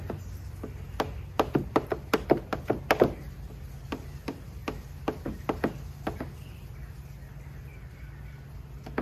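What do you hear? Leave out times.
Irregular light taps and clicks from a hard plastic squeegee and fingers working over wet protection film on a car headlight, squeezing the water out.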